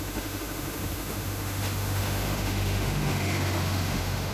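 Air compressor running with a steady, low motor hum, powering the spray gun used for touching up the bumper paint.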